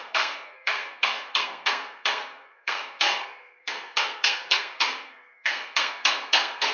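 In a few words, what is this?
hammer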